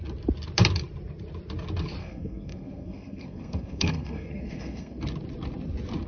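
A few scattered light clicks and taps as a plastic super-glue bottle and the balsa model are handled, over faint background.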